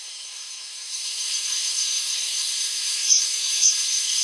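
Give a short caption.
Steam locomotive 45428, an LMS Stanier Black Five 4-6-0, starting its train, heard from a carriage window just behind it. A short whistle toot comes first.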